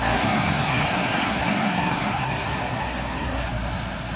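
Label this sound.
bus engine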